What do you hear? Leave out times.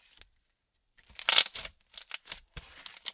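Thick white slime squished, poked and folded by fingers, giving irregular runs of short crackling pops and squelches, with brief pauses.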